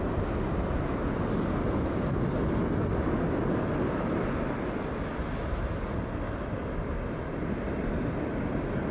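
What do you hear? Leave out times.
Steady rush of small ocean waves breaking, with wind on the microphone.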